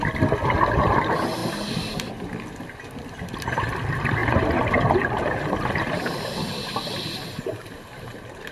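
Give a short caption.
Underwater scuba breathing through a regulator: a short hiss on each inhale.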